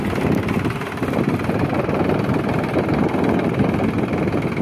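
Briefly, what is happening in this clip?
Sonalika DI 745 III tractor's diesel engine running steadily as the tractor drives off along a dirt track.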